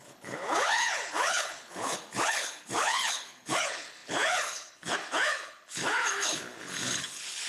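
Small right-angle die grinder with a red abrasive disc revved in about a dozen short bursts, its whine rising and falling in pitch with each pull of the trigger.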